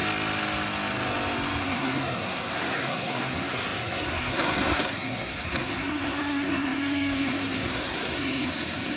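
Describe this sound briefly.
Drill boring a long auger bit through a hollow, cross-braced 6x6 post, running steadily under load with its motor pitch shifting as it cuts.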